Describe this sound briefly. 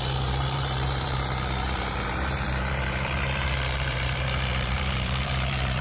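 Antique farm tractor engine idling steadily close by, a low, even drone that neither revs up nor dies down.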